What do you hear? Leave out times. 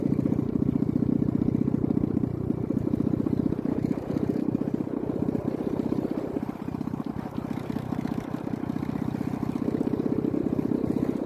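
Engine of a vehicle running as it drives along a road.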